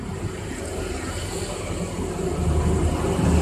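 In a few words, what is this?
engine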